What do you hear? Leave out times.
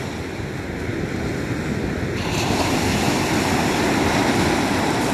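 Sea waves breaking on a pebble beach and washing back.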